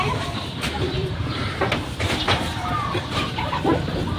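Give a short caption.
Chickens clucking with short repeated calls as they feed, with a few sharp taps scattered through.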